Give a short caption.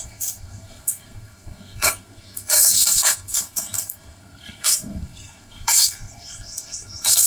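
Metal spatula scraping and knocking against a steel pan while stirring fried rice.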